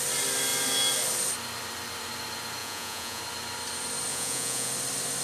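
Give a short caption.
CNC machining center cutting into a Toyota G16E engine block: steady machine hum with a high spindle whine.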